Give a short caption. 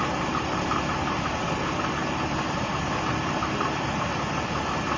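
Car engine running steadily in gear with a jacked-up front wheel spinning freely, and a steady noise from the wheel hub where it should be silent, which the owner takes for a worn wheel bearing.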